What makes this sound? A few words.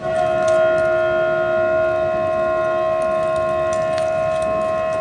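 tone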